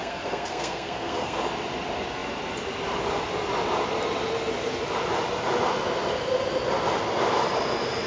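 Taipei Metro C381 train accelerating out of the station: its traction motors whine in several tones that slowly rise in pitch over the rumble of wheels on rail, growing gradually louder.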